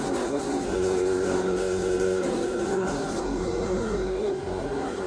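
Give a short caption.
Small electric air compressor running steadily.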